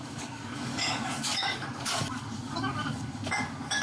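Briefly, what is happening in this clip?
Fired ceramic pieces clinking and knocking together at irregular intervals, many strikes carrying a short bright ring, over a steady low hum.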